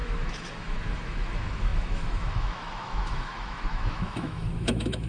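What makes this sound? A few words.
electric car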